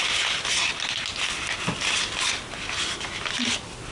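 Kraft paper wrapping crinkling and rustling in irregular crackles as small soap packages tied with twine are handled and unwrapped by hand.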